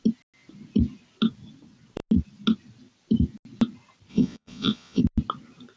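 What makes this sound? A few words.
stylus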